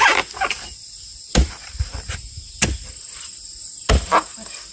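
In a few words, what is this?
chopping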